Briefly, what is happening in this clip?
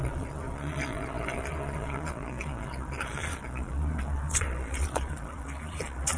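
A person chewing and biting into pepperoni pizza close to the microphone, with wet mouth clicks and smacks throughout.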